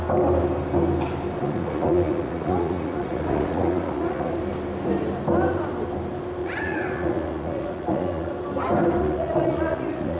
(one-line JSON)
{"title": "Rue de la Cuve, Ixelles, Belgique - Singing in the time of Corona", "date": "2020-04-24 19:32:00", "description": "A family passed in the street. The mothers was singing and playing an instrument, the father pushed the stroller, and the children were playing around.", "latitude": "50.83", "longitude": "4.38", "altitude": "67", "timezone": "Europe/Brussels"}